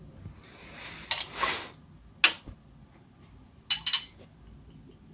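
A short pour of liquor into a glass blender jar, then a sharp knock and two quick glassy clinks as the bottles and shot measure are handled.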